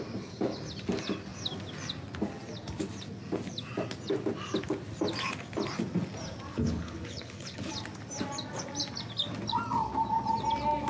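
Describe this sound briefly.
Dyed baby chicks peeping in quick, high, falling cheeps, with light knocks and rustles as they are handled in a plastic crate.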